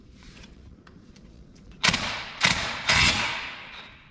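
DeWalt cordless impact wrench hammering in short bursts on a front spindle bolt. It starts about two seconds in with three quick bursts, the last one longer, and another burst comes right at the end.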